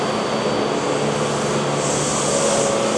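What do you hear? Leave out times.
Osaka Metro 400 series subway train standing at the platform, its onboard equipment humming steadily. A high hiss swells and fades several times over the hum.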